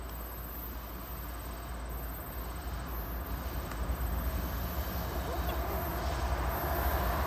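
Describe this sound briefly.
CSX diesel freight locomotive approaching at the head of a long stack train, its engine rumble growing steadily louder as it nears.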